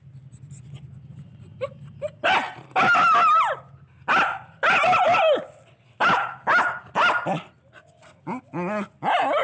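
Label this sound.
dog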